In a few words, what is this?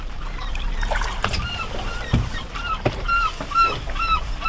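goose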